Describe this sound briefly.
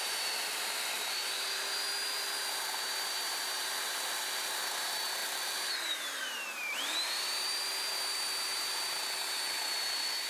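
Chainsaw with a Craftsman bar running at high speed while carving a wooden post.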